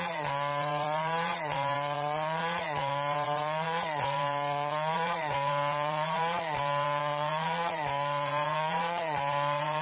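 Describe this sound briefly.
New West 707 two-stroke chainsaw with a 36-inch Oregon bar ripping a log lengthwise into a plank under full throttle.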